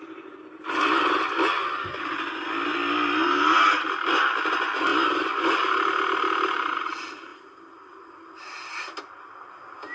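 Motorcycle engine running, its pitch wavering up and down, then dropping away about seven and a half seconds in. Near the end comes a short whistle that slides down and then up.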